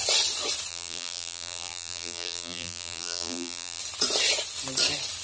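Rice and lentils sizzling in hot oil in a wok, stirred with a metal spatula that scrapes the pan about once a second. This is the frying of the raw grain and spices for khichuri before water goes in.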